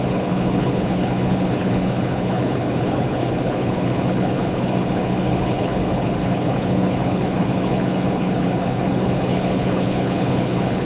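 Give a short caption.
Steady room hum with a few low held tones and a faint hiss, unchanging throughout: the background tone of the room.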